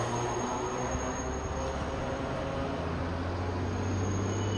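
Steady low drone of idling vehicles and tram traffic, with a thin high whine above it.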